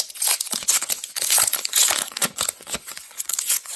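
Foil-and-paper wrapper of a 2019 Topps Heritage High Number baseball card pack being torn open and crinkled by hand: a run of irregular crackles and rips.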